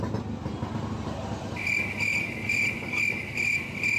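Rhythmic high-pitched chirping, about three chirps a second. It is absent for the first second and a half, then resumes and keeps an even beat.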